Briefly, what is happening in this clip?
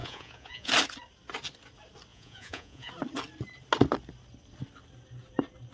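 Two kittens play-fighting on a padded seat: scattered soft scuffles, scratches and clicks of paws and bodies moving.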